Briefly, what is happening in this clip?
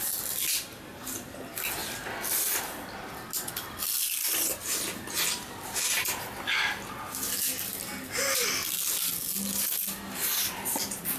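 Sugar cane being chewed by two people: repeated crisp crunching bites on the fibrous stalk, coming in short bursts at an irregular pace.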